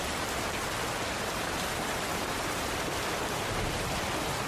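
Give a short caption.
Steady rain falling, an even hiss of drops.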